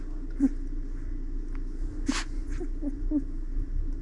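A two-week-old golden retriever puppy making small grunts and squeaks several times while its nails are clipped, over a steady low hum. A short sharp click comes a little past halfway.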